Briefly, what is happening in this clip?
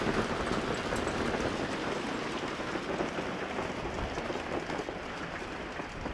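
Heavy rain pouring down onto a wet street and café terrace: a loud, steady hiss.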